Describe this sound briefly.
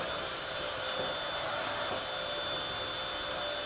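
Bissell 3-in-1 Turbo corded stick vacuum running steadily as its floor head is pushed over a tile floor, a constant motor whine.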